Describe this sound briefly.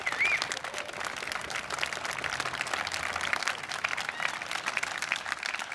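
A crowd applauding steadily after a speech.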